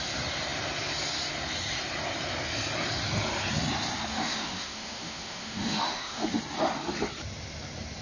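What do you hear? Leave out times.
High-pressure washer jet spraying water against the steel rear of a truck trailer: a steady, loud hiss of spray.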